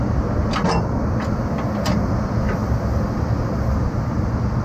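A few short clicks and a knock from hands handling metal parts and tools, the loudest just under a second in and a smaller one about two seconds in, over a steady low hum.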